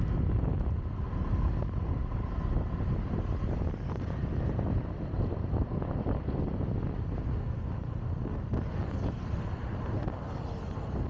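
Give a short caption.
Road traffic: cars and motorbikes running by.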